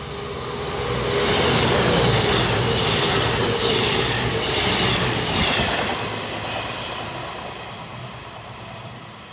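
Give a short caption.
Passenger train passing at speed.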